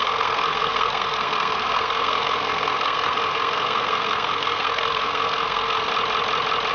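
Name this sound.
machine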